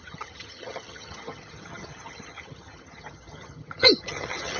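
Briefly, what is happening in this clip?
Dogs wading in shallow sea water.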